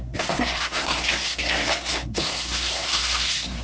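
Cardboard box flaps being pulled open and packing material rustling and crinkling as it is lifted out of the box, broken by two brief gaps.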